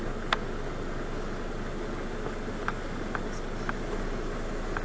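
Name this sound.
rumble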